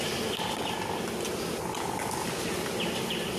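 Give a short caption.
Outdoor ambience of insects buzzing and chirping.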